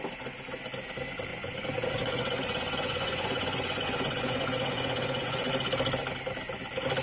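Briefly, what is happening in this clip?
Electric drill turning a masonry bit through a hard ceramic toilet-cistern lid, pushed slowly.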